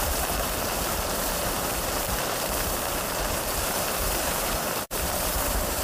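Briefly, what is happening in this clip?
Waterfall.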